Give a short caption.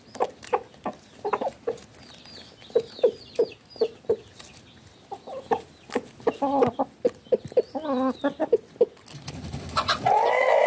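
Domestic hens and a rooster clucking in short, soft calls while pecking at bread crumbs on hard dirt, the pecks heard as quick taps among the calls.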